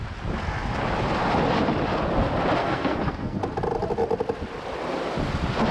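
Wind buffeting the microphone over the rush of water along the hull and wake of a sailing yacht under way. A short buzzing tone comes through about three and a half seconds in.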